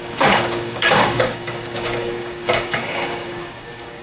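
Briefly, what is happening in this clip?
Sharp plastic clicks and knocks of PCIe power cable plugs being handled and pushed into the power sockets of an EVGA GTX 970 SC graphics card. There are a few separate clicks.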